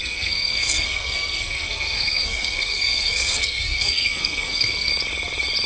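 Night insect chorus: crickets trilling steadily at several high pitches, with short repeated chirps layered over them.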